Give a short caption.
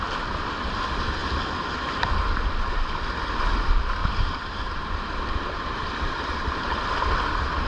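River rapids rushing steadily, heard close from a kayak in the whitewater, with low buffeting on the microphone.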